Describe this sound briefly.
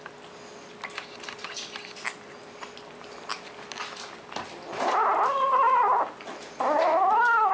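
Cat meowing.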